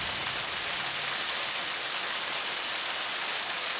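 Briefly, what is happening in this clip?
Water from a small waterfall falling and splashing as a steady, even hiss.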